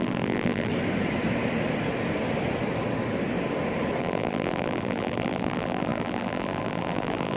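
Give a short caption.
Steady room tone of a large, empty airport terminal hall: an even rushing hum of the building's air handling, with a faint thin steady tone above it.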